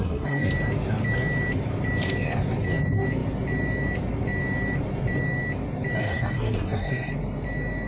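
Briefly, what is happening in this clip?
A car's reverse-gear warning beeper sounding a steady, evenly repeating beep over the low hum of the running engine. It signals that the automatic's selector is in R while the car reverses.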